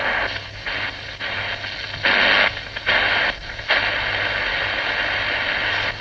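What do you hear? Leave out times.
Shortwave static and hiss from the speaker of a Philips DL225 portable radio as its dial is tuned across the 60-metre band. Louder bursts of noise come and go as the pointer moves.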